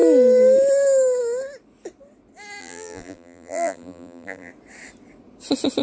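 A four-month-old baby on his tummy gives a long whining cry of about two seconds, then a couple of shorter, fussy whimpers. A quick run of short sounds follows near the end.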